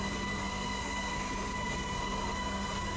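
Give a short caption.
Steady aircraft engine drone heard from inside the cabin, with a constant high whine over a low rumble.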